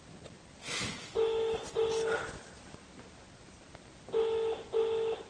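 Telephone ringback tone through a phone's loudspeaker: the British and Irish double-ring 'brr-brr' cadence, two double rings three seconds apart, as the outgoing call rings and is not yet answered. A brief rustle comes before the first ring.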